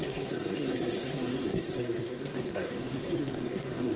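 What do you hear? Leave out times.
Minced garlic and spring onion sizzling in oil in a wok, stirred and pushed around with a metal spatula that scrapes and taps the pan now and then, at the stage of sautéing until fragrant.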